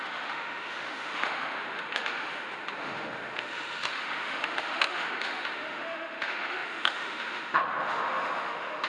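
Hockey skate blades scraping and carving on ice, with several sharp clacks of sticks and pucks.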